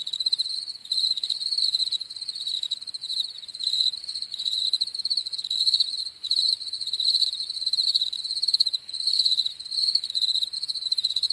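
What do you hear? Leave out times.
Several field crickets (Gryllus campestris) chirping together, their songs overlapping into a continuous high, pulsing trill.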